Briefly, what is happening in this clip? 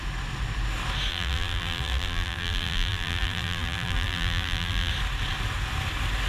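Kawasaki 650 parallel-twin motorcycle running at a steady road speed, heard from the bike itself with wind noise over the microphone.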